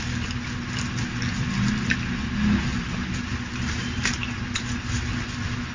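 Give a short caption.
A person eating pizza: scattered soft chewing and mouth clicks, with crinkles of the baking paper as slices are picked up, over a steady low hum.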